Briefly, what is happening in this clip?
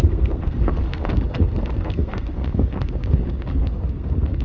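Large fire roaring steadily, a dense low rumble full of irregular crackles and pops.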